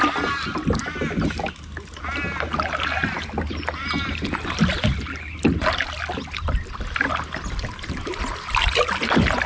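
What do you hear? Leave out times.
Kayak paddle strokes dipping into and pulling through calm water, with splashes and drips at an uneven pace. Birds call now and then in the background.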